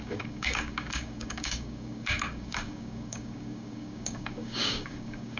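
Irregular, scattered clicks of a computer keyboard and mouse, over a faint steady low hum.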